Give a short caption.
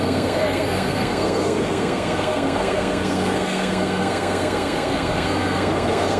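Detachable high-speed quad chairlift running through its terminal: a steady mechanical whine and hum of several held tones from the lift's wheels and machinery as the chair rolls along.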